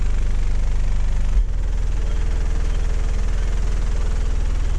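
Eight 15-inch subwoofers in a van playing a loud, held deep bass tone for a subsonic score run. The tone shifts about one and a half seconds in.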